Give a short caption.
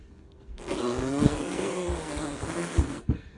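A person's harsh, breathy noises of disgust just after a mouthful of ketchup, in two stretches.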